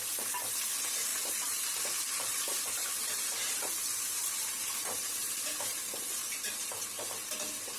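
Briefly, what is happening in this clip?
Sliced onions frying in hot oil in a stainless steel pot: a steady sizzle, with clicks and scrapes of a metal spatula stirring them against the pot. The sizzle slowly gets quieter as the onions start to sauté toward brown.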